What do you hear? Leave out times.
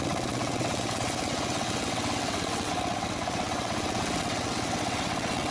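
Homemade bandsaw mill running steadily on its belt-drive engine while teak boards are fed through the blade and sawn lengthwise, a loud, even machine noise with a fast pulsing.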